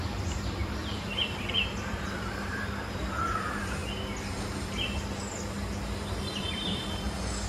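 Birds chirping and calling in short scattered bursts over a steady low outdoor rumble and a faint constant hum.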